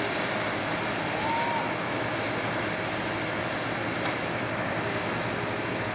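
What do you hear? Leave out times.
Diesel engine of a Case skid steer loader running steadily at work.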